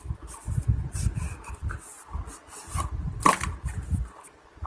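Hands handling a cardboard phone box and its clear plastic wrap: irregular rustling and rubbing with short crinkles, one sharper crackle about two-thirds of the way through.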